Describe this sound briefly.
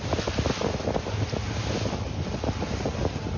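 Small motorboat under way: its engine's steady low hum under water rushing and splashing past the hull, with wind buffeting the microphone throughout.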